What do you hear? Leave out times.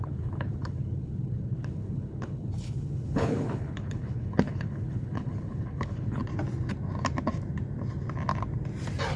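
Steady low rumble inside a car cabin while the car idles at a red light.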